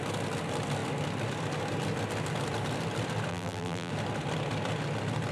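Injected nitromethane engines of two Top Alcohol dragsters idling at the starting line: a loud, steady, low drone that holds without revving.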